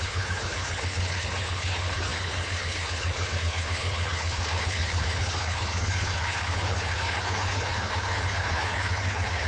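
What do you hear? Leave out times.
A train rolling past steadily, with a thin steady high note above the low sound of the cars.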